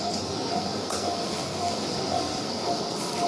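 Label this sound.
patient monitor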